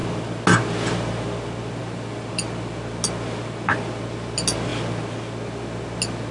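A few computer mouse clicks over a faint steady hum. The sharpest click comes about a second in and another near four seconds, with light ticks between.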